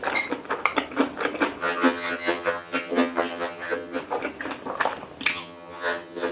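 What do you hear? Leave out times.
Close-miked chewing of a mouthful of stir-fried kimchi and pork belly: a steady run of rapid wet mouth clicks and smacks.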